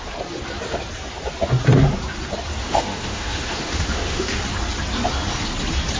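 Water splashing steadily into a small koi pond, with one loud thump about one and a half seconds in.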